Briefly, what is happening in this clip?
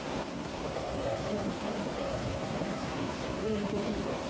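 A steady rushing water noise, with faint voices in the background.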